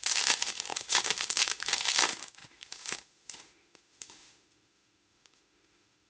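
Foil wrapper of a Topps baseball card pack being torn open and crinkled by hand for about two and a half seconds, followed by a few faint taps.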